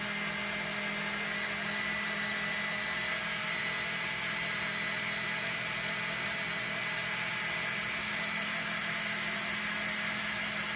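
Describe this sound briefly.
Personal bullet-style blender motor running steadily, blending fruit and water into a smoothie.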